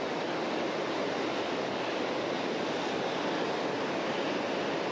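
Fast, heavy river current rushing over rocks and a riffle: a steady, even rush of water.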